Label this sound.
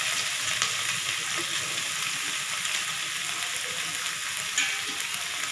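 frying vegetables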